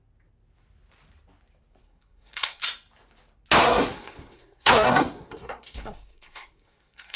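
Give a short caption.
Three 9mm full-metal-jacket pistol shots.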